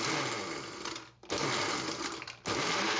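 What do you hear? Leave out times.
Walita Delta Eletrônico blender run on its pulse key, grinding dry bread into breadcrumbs.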